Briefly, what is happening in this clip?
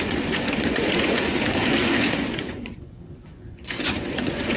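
Model railway freight cars rolling along the track, a steady rattle of small metal wheels with fine clicking, broken by a few short quiet gaps.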